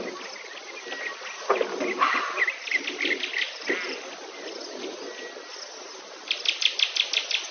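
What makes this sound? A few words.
insects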